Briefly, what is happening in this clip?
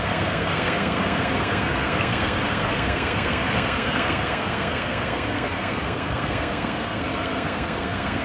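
Ocean surf breaking over rock ledges and washing through the channels between them: a steady rushing noise.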